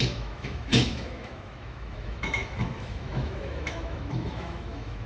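Metal clanks and knocks as a stainless steel bowl is seated in a planetary stand mixer and the dough hook is fitted onto its shaft. The sharpest knock comes about a second in, with a few lighter clicks after it.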